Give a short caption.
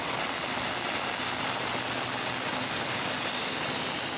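Steady rush of heavy rain and muddy stormwater runoff pouring over the ground and through a ditch.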